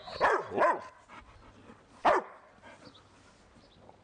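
Bouvier des Flandres barking: three quick barks in the first second, then one more bark about two seconds in.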